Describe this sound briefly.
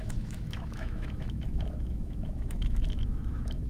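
Wind rumbling on the microphone over choppy bay water, with small irregular splashes and clicks.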